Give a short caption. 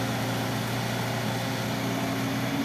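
Volvo EC210 crawler excavator's diesel engine running steadily under load as the machine works its boom and bucket, digging into a dirt hillside, with a few faint knocks.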